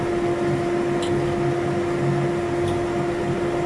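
Kitchen fan running with a steady, even hum and a constant low tone. Two faint clicks sound about a second in and near the three-second mark.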